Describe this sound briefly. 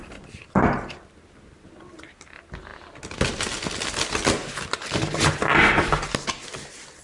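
Tarot cards being handled and shuffled.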